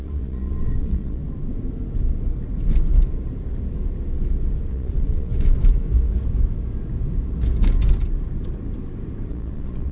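A car's steady low road and engine rumble, heard inside the cabin while driving on a wet road, with three short swishes a couple of seconds apart.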